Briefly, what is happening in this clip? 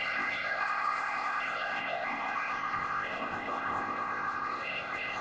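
Ambulance siren sounding continuously in a steady, regularly repeating pattern through street traffic.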